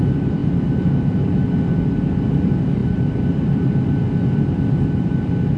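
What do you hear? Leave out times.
Steady cabin noise of a Boeing 737-600 heard from a window seat beside its CFM56 turbofan engine: a loud, low rush of engine and airflow with several steady whining tones above it.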